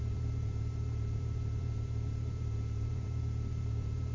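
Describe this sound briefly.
The Mooney M-20F's Lycoming IO-360 four-cylinder fuel-injected engine idling steadily during warm-up, heard from inside the cockpit as a constant low drone. The oil is still below operating temperature, before the run-up.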